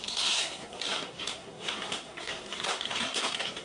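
Fresh pork rinds crunching as they are bitten and chewed, with the crinkle of the snack bag being handled: a run of short, irregular crackles.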